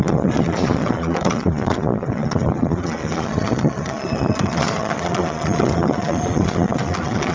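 Motorcycle running as it rides along a road, heard from on board as a rough, uneven rumble. A faint steady whine joins in about halfway through.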